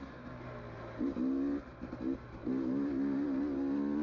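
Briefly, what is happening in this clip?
Enduro dirt bike engine with the throttle worked on and off constantly, its revs rising and falling again and again while riding a rough dirt trail.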